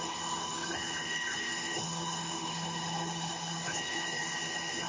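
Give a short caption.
Small CNC milling machine cutting on an iPhone logic board: a steady motor hum.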